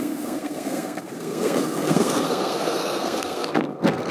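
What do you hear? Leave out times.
Skateboard wheels rolling steadily over pavement, a continuous rumble broken by occasional sharp clicks and knocks.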